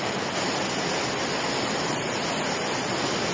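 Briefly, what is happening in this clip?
Water rushing steadily down a concrete weir spillway, a loud, unbroken roar of white water.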